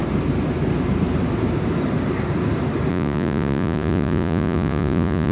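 Steady low hum and rumble inside a Tokyo Metro 18000 series subway car standing at the platform, from its onboard equipment and ventilation running.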